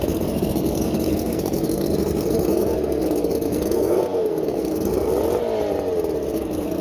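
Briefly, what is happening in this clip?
Mercury 950SS 90-cubic-inch inline-six two-stroke outboard running steadily on a test stand.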